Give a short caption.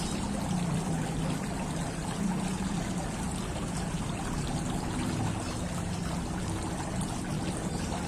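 Tiered garden fountain with shell-shaped basins: water trickling and splashing steadily down the tiers.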